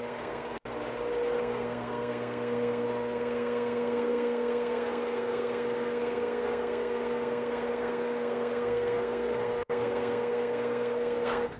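Genie GX9000 screw-drive garage door opener running as it lowers a sectional garage door: a loud, steady motor hum with a constant tone. It cuts off near the end with a short knock as the door reaches the floor.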